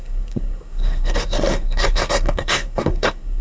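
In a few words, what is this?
cordless driver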